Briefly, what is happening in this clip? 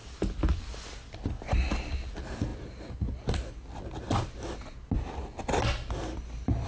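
Serrated knife blade cutting the tape seal on a cardboard card storage box, with scattered taps and knocks as the box is handled.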